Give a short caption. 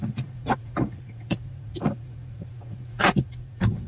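Handling noise: a dozen or so irregular clicks and light knocks as an opened die-cast metal cable TV tap and hand tools are picked up, turned and set down on a wooden workbench. A faint steady low hum runs underneath.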